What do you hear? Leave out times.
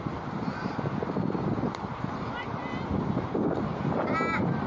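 A crow cawing in two runs of repeated calls, over irregular low rumbling bursts that are the loudest sound.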